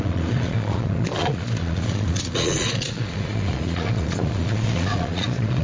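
Clicks, taps and a brief scraping rustle of plastic air-line tubing being handled and routed under a pickup truck, over a steady low hum.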